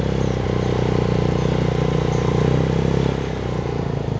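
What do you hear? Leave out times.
Motorcycle engine running steadily at low revs.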